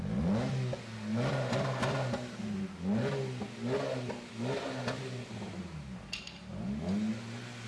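Honda City i-VTEC's 1.5-litre four-cylinder petrol engine being revved in repeated quick blips with its rear muffler removed, then settling into a steady idle about three-quarters through. One sharp click comes during the last blips.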